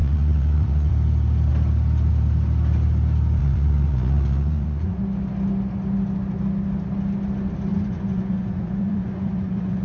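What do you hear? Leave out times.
Engine and road noise of an old military vehicle heard from inside its cab while driving.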